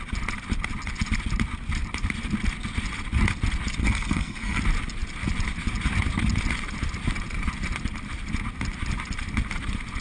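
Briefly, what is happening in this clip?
Mountain bike riding fast down a rough dirt singletrack: a steady rumble of tyres on the trail with frequent irregular knocks and rattles from the bike over bumps, and wind buffeting the action camera's microphone.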